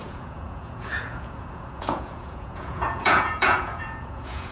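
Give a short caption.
Scattered knocks and clatters as a lifter settles onto a flat weight bench under a racked barbell and sets his grip, about six in all.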